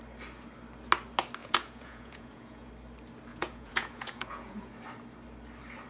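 Hard clicks of a utensil and dishes knocking on a plastic high-chair tray: three sharp clicks about one to one and a half seconds in, then a quicker run of clicks around three and a half seconds in.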